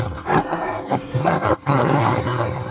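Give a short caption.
Tiger roaring.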